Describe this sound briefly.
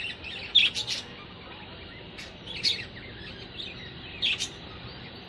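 Small birds chirping.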